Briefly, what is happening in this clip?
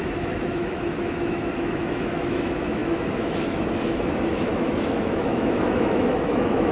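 R188 subway train running at speed, heard from inside the car: a loud, steady rumble of wheels on rail with a faint pitched whine over it.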